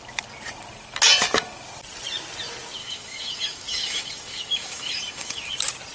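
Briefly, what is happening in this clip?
A metal spoon clinking against a cooking pot and metal tray as curry is served: a handful of scattered sharp clinks.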